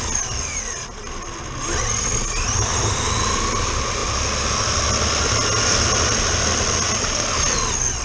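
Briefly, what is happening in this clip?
Traxxas Slash RC truck heard from a camera mounted on it: its electric motor and gears whine up and down in pitch as it speeds up and slows down again and again, over heavy rumble from the tyres on rough asphalt.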